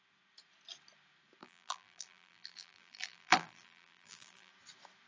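Scattered light clicks and taps from things being handled at a desk, irregular rather than rhythmic, with one louder knock about three and a half seconds in.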